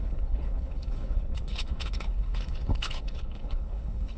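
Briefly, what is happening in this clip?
Car interior road noise: a steady low rumble of a car driving slowly.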